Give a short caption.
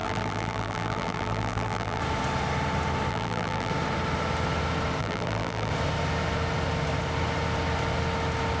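Bizon Gigant combine harvester running while harvesting, a steady engine drone with a higher steady whine.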